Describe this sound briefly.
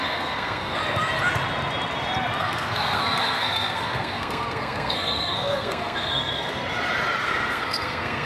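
The hubbub of a busy indoor volleyball tournament hall: many voices chattering and calling over one another, with volleyballs being struck and bouncing on the courts.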